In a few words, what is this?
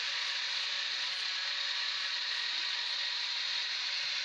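CNC router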